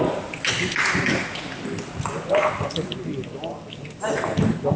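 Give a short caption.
Table tennis ball clicking back and forth off the rubber bats and the table in short rallies, with people talking in the hall around it.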